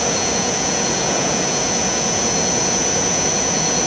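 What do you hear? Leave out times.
Right-angle milling head on a gantry-type turning and machining centre running through a milling cut: a steady high-pitched whine over a continuous rushing machine noise, unchanging throughout.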